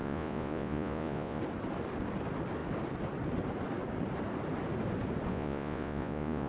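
Steady rushing airflow over the microphone of a camera mounted on a flying Easy Star II RC plane: a dense, even hiss with no clear motor tone.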